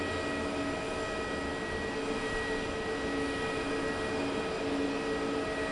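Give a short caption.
Distant jet roar from a Boeing 737 moving along the runway.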